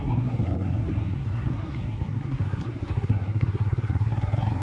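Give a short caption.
Small Honda motorcycle engine running while the bike is ridden, a steady drone whose pitch rises and falls several times with the throttle and gear changes.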